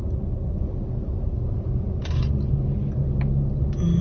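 Steady low rumble inside a parked car, with a short crisp sound about two seconds in as a McRib sandwich is bitten into, then chewing and a brief hummed 'mm' near the end.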